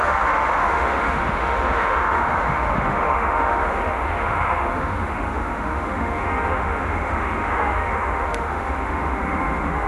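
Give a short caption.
Twin-engine jet airliner's engines spooling up to takeoff power.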